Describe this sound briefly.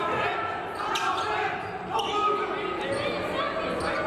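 Basketball game in an echoing gym: a ball bouncing on the hardwood and shouting voices.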